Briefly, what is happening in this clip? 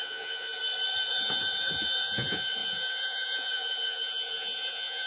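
Electric fishing reel's motor whining steadily as it winds in line from deep water.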